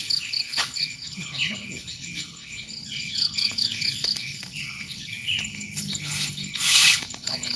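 Insects chirping in a rapid, even rhythm, with a short hiss about three-quarters of the way through.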